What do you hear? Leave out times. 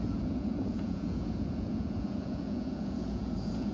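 JCB backhoe loader's diesel engine running steadily while it loads a tractor trolley.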